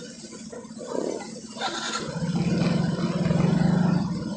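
Motor scooter engine running as it is ridden slowly, its note growing louder for about two seconds midway and then easing off. A brief high-pitched squeak sounds right at the start.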